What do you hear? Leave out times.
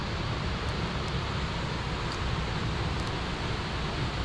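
Small waterfall splashing over rocks into a pool.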